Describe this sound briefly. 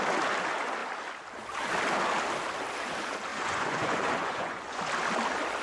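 Ocean waves washing.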